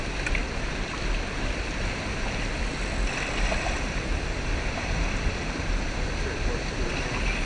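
Steady rush and ripple of a shallow river current around an inflatable raft drifting downstream.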